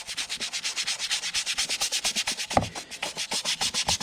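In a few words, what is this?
leather rubbing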